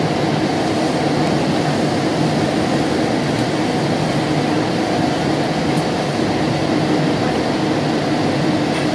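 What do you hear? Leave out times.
Steady running noise heard from inside a moving GO Transit commuter train coach: the low, even noise of the wheels on the track and the coach at speed, with no change in level.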